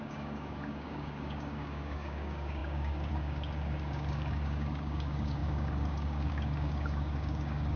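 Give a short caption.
Homemade ultrasonic humidifier running: a small water pump's discharge line pours and trickles steadily into the bucket sump, over the steady hum of the unit's 80-watt AC fan motor.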